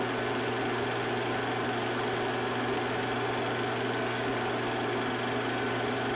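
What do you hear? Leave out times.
Film projector running: a loud, steady mechanical whirr with a constant hum and a thin high whine, unchanging throughout.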